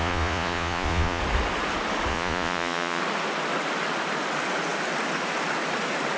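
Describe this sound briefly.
A fast, shallow mountain stream rushing steadily over rocks and gravel riffles.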